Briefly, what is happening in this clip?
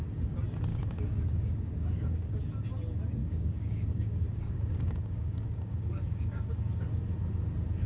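Steady low road and engine rumble heard from inside a moving vehicle at highway speed.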